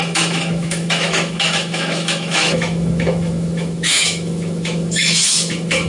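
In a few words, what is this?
bidet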